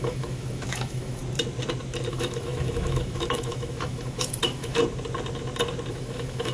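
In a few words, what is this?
metal parts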